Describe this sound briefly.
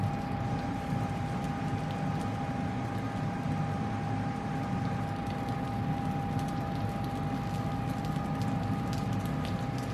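Food sizzling and crackling on the wire grate of a tabletop grill, the crackles growing thicker as it cooks, over a steady hum with a constant whine.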